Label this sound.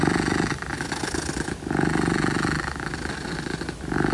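cat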